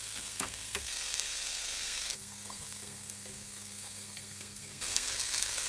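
Strips of pork jowl and whole garlic cloves sizzling in a hot frying pan, with a few light clicks as chopsticks turn the meat. The sizzle gets louder about five seconds in.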